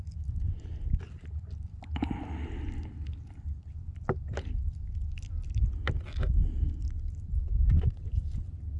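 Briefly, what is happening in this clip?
Hands rubbing yellow mustard into raw rabbit meat: a few short wet squelches and clicks. Under them a steady low rumble of wind on the microphone.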